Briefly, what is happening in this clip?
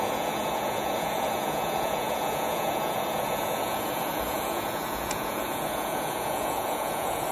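ATEN ST862D hot air rework station's handpiece fan blowing a steady rush of air while the station heats, running normally again after its E13 heater fault was fixed.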